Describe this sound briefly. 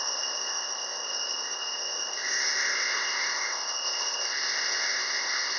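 A 12-volt ignition coil firing continuously from a MOSFET driver.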